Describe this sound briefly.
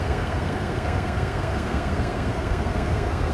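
Steady rumble of airflow and engines in a Boeing 747-8 Freighter's cockpit on final approach.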